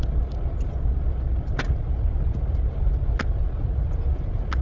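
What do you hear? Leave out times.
Small metal RC car parts, screws and hand tools clicking and tapping as they are handled and set down on cardboard, over a steady low hum.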